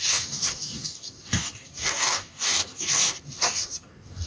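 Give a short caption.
Hands crushing and rubbing handfuls of coloured baking soda powder, giving an uneven stream of short crunches and grainy rubbing.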